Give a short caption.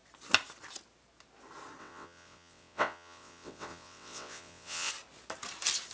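Scored cardstock being folded and its creases pressed flat with a bone folder: paper rustling and the folder scraping along the fold lines in irregular strokes, with a few sharp clicks.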